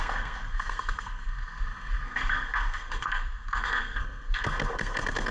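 Paintball markers firing: scattered clusters of sharp pops, then a rapid string of about ten shots in a second and a half in the second half.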